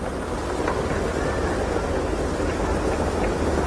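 Steady background ambience from a film soundtrack: a low rumble under an even hiss, with no distinct events.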